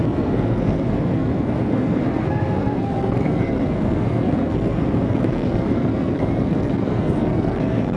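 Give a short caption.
Boeing 737-700 cabin noise while taxiing: the CFM56-7B engines at low taxi power and the airframe rolling, heard from inside the cabin as a steady rumble.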